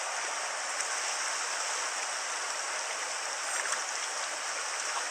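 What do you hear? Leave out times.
Mountain headwater stream running over rocks and small cascades: a steady, even rush of water, with a few faint clicks.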